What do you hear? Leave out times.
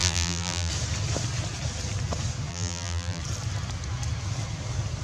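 Outdoor ambience: a steady low rumble under a light hiss.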